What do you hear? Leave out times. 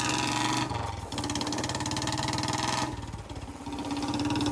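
Royal Enfield Bullet Standard 350's single-cylinder engine running loud through a free-flow long Punjab bottle silencer with a C-type bend pipe.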